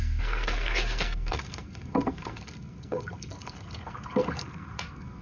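Coffee poured from an enamel pot into an enamel mug, with sharp knocks and clinks of the enamelware. A hissing pour near the end.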